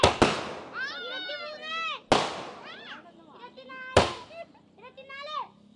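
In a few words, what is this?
firework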